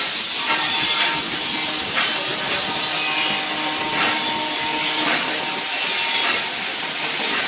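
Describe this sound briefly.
Deli CNC MC-series four-axis profile machining center running a machining cycle: a steady hissing rush from the spindle at work.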